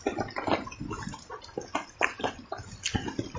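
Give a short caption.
Soft, irregular wet clicks and smacks of eating by hand: fingers pressing and gathering sticky rice on a banana leaf.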